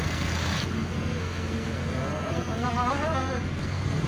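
Car cabin noise while driving on a rain-soaked road: a steady low drone of engine and tyres on wet tarmac. A hiss stops abruptly about a second in, and a brief wavering voice-like tone sounds in the second half.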